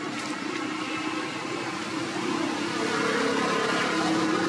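A vehicle engine running steadily, growing louder about two and a half seconds in.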